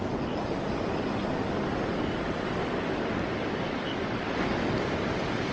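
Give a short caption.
Steady rushing of sea surf and wind.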